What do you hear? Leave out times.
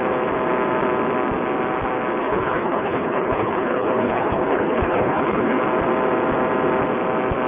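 A paramotor trike's Vittorazi Moster single-cylinder two-stroke engine and propeller running under power.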